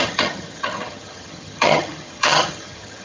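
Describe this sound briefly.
About seven sharp clicks and knocks at irregular spacing, with the last three the loudest: hard parts and tools being handled against a metal PC case during assembly.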